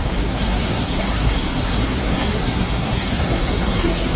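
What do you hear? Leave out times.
Steady city street traffic noise, an even rumble of vehicle engines and tyres on the road, heaviest in the low end.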